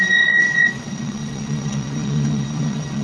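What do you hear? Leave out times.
A high, steady whistling tone that comes and goes.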